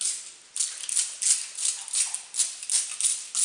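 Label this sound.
spray bottle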